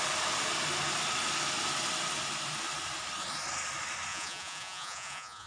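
Hot ghee with fried cashews and raisins sizzling hard as jackfruit payasam is poured into the pan: a loud, steady hiss that slowly dies down.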